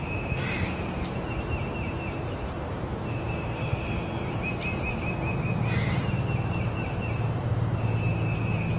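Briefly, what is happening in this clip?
Spring forest ambience.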